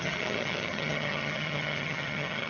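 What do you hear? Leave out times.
Homemade wood lathe running steadily, with a hand chisel held against the spinning wooden spindle as it is turned.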